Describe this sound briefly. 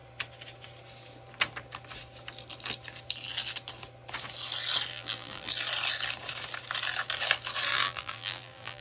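Paper being torn, in two stretches.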